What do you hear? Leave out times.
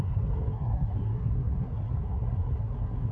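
Inside a JR Hokkaido 733 series electric train's motor car.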